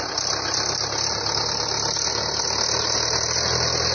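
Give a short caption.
Tractor engine running as it pulls a two-bottom reversible mouldboard plough through the soil.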